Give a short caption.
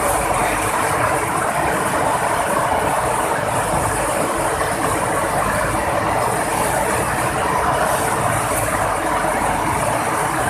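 Steady rush of a shallow river running over rocks and small rapids, with a faint high insect buzz above it.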